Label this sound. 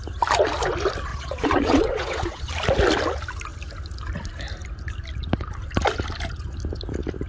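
water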